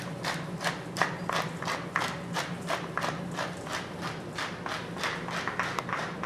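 Wooden pepper mill being twisted, grinding black peppercorns in an even rhythm of about three rasping strokes a second.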